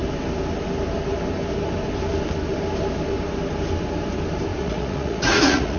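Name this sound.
kitchen machinery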